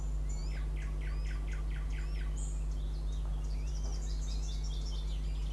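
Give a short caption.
Small birds chirping and trilling all through, short, rising-and-falling notes with a few rapid trills, over a steady low electrical hum.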